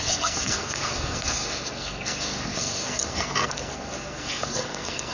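A Welsh springer spaniel rolling and wriggling on its back in grass: quiet, scattered short rustles and brief dog noises, with no sustained barking.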